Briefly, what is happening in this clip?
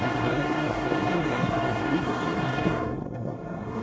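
Parrot Disco fixed-wing drone's electric motor and pusher propeller whining in flight, with wind rushing over the airframe.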